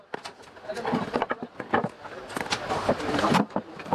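Wooden mallet knocking on a cricket bat's handle: a few sharp, irregular knocks, the loudest near the end, with voices alongside.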